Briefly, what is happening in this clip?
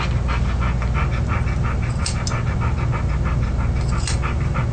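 Airedale terrier panting quickly and steadily, with about five sharp snips of grooming scissors spaced through it as the ear edge is trimmed.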